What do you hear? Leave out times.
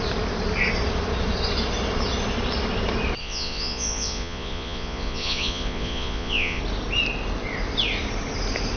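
Forest ambience.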